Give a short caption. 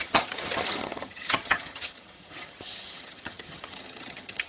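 Steel bottom-bracket spanner clicking and scraping against the notched cup of a bicycle bottom bracket as it is seated and levered, with scattered short clicks and a few longer scrapes.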